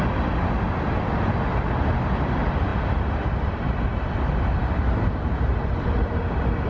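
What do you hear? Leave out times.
Cars of a Norfolk Southern mixed freight train, tank cars and covered hoppers, rolling past: a steady, loud rumble of steel wheels on rail.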